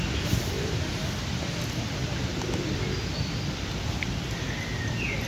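Outdoor park ambience: a steady low rumble with a few faint, short bird chirps, the clearest near the end.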